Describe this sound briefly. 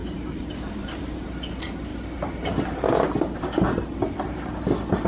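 Metal kitchen tongs clicking against a plastic bowl as raw chicken pieces are coated in flour.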